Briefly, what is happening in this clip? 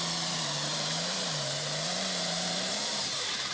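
Turbocharged diesel pulling tractor making a run down the track.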